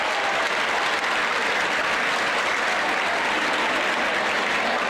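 Crowd of people applauding, a steady sustained round of clapping.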